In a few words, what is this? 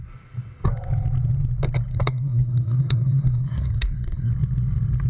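traffic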